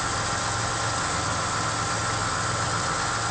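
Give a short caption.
Chevy Impala's 3.9-litre V6 running steadily, heard from beneath the car: an even hum with a high hiss over it.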